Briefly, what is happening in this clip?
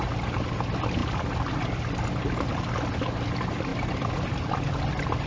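Steady noise of running, trickling water with fine crackles, over a faint steady low hum.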